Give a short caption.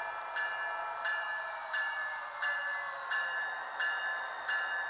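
Sound decoder of model Amtrak F40PH diesel locomotives playing their diesel engine sound through the onboard speaker as the locomotives run.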